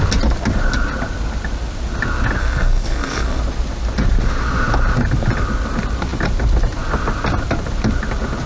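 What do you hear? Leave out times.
Pliers pressing a small retaining pin into a drilled hole in a plastic car-radio front, making scattered small clicks and scrapes.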